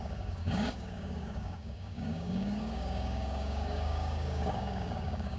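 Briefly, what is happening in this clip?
Mercedes-Benz GLS500 twin-turbo V8 exhaust, through an aftermarket cat-back valved system with a sport resonator and the exhaust valves open.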